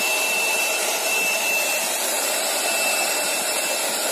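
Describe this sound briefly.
Handheld hair dryer running steadily, with a constant high whine over the rush of air, blowing a freshly bathed cat's wet fur dry.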